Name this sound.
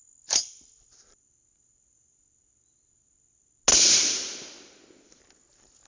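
rifle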